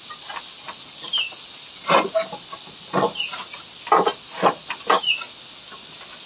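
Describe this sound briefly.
Steady high-pitched chorus of insects.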